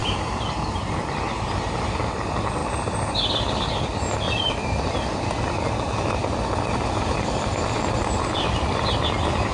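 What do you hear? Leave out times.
Gas canister camping stove burning under a pot of chicken and prawns cooking away, a steady quiet hiss, with a few faint high chirps here and there.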